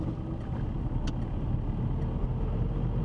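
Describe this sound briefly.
Car engine and tyre noise heard from inside the cabin while driving in town traffic: a continuous rumble with a steady hum whose pitch dips briefly a couple of times as the speed changes.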